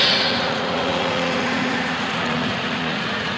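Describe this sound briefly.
Lorry engine running as the truck drives, heard from inside the cab over a steady road rumble; its pitch rises and falls as the engine speed changes.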